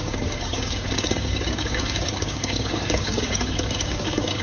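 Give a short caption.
Steady trickle of running water, as from a fish-pond or aquarium water flow.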